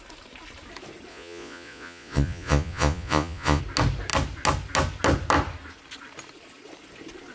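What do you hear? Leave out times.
Steel claw hammer driving nails into wooden floor planks.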